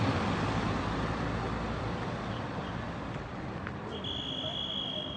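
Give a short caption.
Road traffic: a car passing close by.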